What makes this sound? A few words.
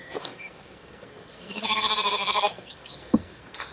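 lamb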